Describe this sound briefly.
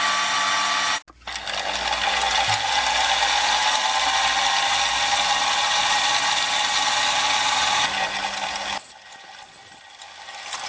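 Small milling machine running and cutting bronze bearing parts, milling grease pockets with a small end mill: a steady whine made of many tones. After a quiet stretch with faint regular ticks, the whine comes in two long stretches split by a brief break.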